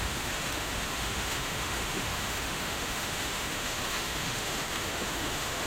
Birdwood Rd, Cambridge, UK - City Thunderstorm
Thunderstorm recorded from garden under shelter. Birds singing and searching for food, passing traffic and general street noise can be heard.
Zoom F1 and Zoom XYH-6 Capsule